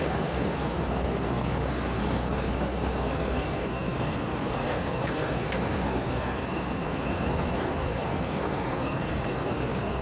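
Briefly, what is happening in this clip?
Steady, high-pitched insect chorus that keeps up without a break, over a faint low hum.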